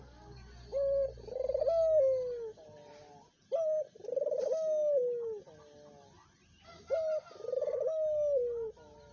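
Barbary dove (ringneck or puter dove) cooing three times, about three seconds apart. Each coo is a short note followed by a longer rolling note that drops in pitch at the end.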